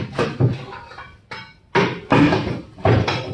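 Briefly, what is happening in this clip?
Irregular metal clanks, knocks and scrapes as a pry bar levers an engine against its steel engine cradle and tube frame, working it loose.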